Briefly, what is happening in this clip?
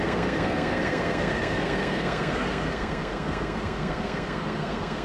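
Passing locomotive-hauled passenger train receding down the line, its rumble fading steadily.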